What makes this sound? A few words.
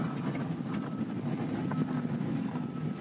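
reversing alarm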